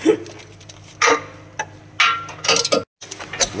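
Scattered light clicks and knocks of metal parts being handled while a chain trencher is unpacked from its wooden crate.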